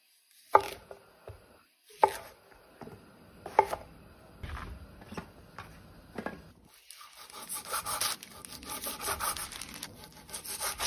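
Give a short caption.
Kitchen food preparation.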